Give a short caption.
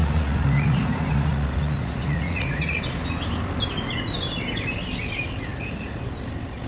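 Small birds chirping and singing on and off.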